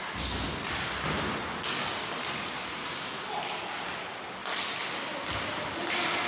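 Ice hockey play on a rink: several sharp knocks and thuds of sticks, puck and boards over a steady scraping hiss of skates on the ice.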